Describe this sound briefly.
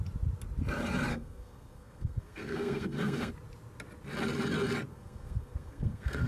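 Round chainsaw file rasping across the cutters of a Granberg ripping chain.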